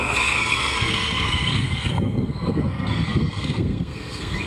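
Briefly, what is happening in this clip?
Arrma Big Rock electric RC monster truck driving on a dirt track: its motor and drivetrain whine rising and falling in pitch with the throttle over and over, over the rumble of its tires on the dirt.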